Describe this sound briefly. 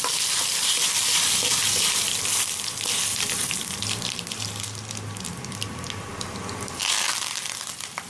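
Oil sizzling and crackling in a kadai as onions, green chillies and curry leaves fry, with a spoon stirring through them.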